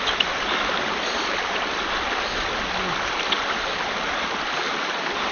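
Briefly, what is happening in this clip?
Shallow mountain stream rushing over rocks in small rapids: a steady, unbroken wash of running water.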